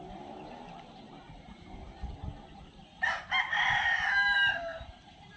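A rooster crowing once, a loud cock-a-doodle-doo about two and a half seconds in that holds its pitch and then drops at the end.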